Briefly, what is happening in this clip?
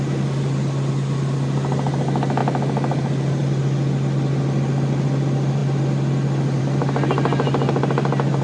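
Helicopter in flight heard from inside the cabin: a loud, steady drone of engine and rotor with a strong constant low hum.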